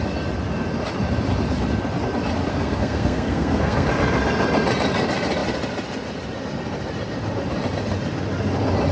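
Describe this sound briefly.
Freight train of autorack and covered hopper cars rolling past: steady rumble of steel wheels on the rails with clickety-clack over the rail joints, swelling and dipping as the cars go by.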